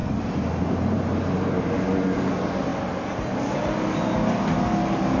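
Yamaha F350 V8 four-stroke outboard on an 8 m RIB running under power, a steady engine drone as the boat turns and speeds past.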